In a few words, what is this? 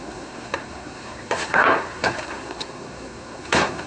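plastic bag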